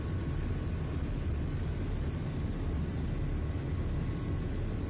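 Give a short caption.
Loud steady rumble of a high-speed river catamaran running at speed, heard from its open stern deck: engine noise mixed with wind and the rushing, churning wake, with a faint steady whine above it.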